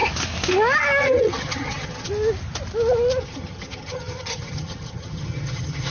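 A young child's high voice making wordless playful cries, a string of short rising-and-falling calls that grow fainter toward the end.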